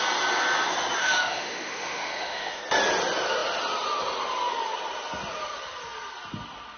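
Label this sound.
circular saw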